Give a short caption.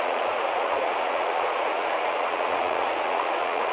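Steady rush of a shallow river running over rocks below a cascading waterfall, an even, unbroken roar of white water.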